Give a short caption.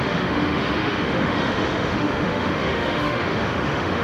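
Freight train rolling past: a steady roar of wheels on rail.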